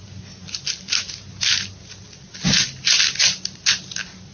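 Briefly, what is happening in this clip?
Plastic 4×4 Rubik's cube being turned by hand: quick clacking layer turns in irregular bursts of several clicks, with short pauses between bursts.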